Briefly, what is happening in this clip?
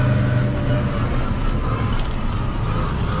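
Valtra N 121 tractor's diesel engine running steadily under load, heard inside the cab, together with the hum of the PTO-driven Claas Corto 290 FN front drum mower while mowing grass.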